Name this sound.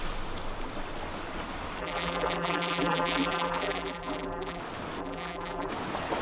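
ocean waves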